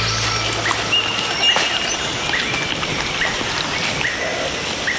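Rainforest ambience: a short high chirp repeats at regular spacing, a little more than once a second, over a faint steady high whine, with a few soft clicks.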